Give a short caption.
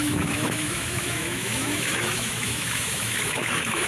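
Water sloshing and lapping close to a phone microphone as a person floats in a life vest in a swimming pool.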